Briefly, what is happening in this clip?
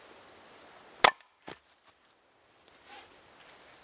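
An axe splits a log on a wooden chopping block.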